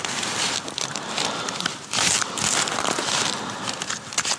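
A deck of playing cards being handled and sorted in the hands: irregular rustling and crinkling with light snaps of the cards, loudest about two to three seconds in.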